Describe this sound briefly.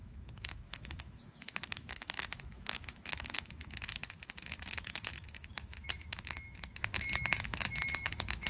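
Bamboo and wood fire crackling, with dense irregular pops over a low rumble.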